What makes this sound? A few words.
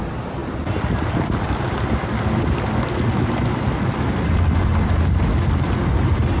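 fountain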